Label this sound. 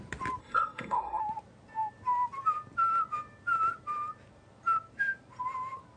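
whistling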